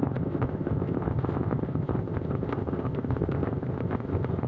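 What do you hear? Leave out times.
Laotie ES19 electric scooter riding along a loose gravel trail: a steady rumbling rush of tyres on gravel and wind over the microphone.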